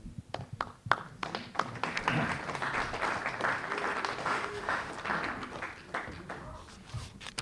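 Audience applauding: a few scattered claps at first, swelling into a full round of applause that thins out to a last few claps near the end.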